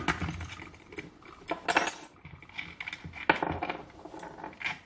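Small metal parts clinking and knocking as a disc arbor is taken out of an electric drill's chuck and set down with a spanner on the workbench: a handful of sharp, separate clinks with handling noise between.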